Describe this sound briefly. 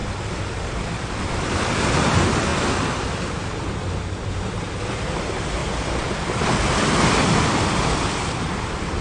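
Ocean surf: a steady wash of waves.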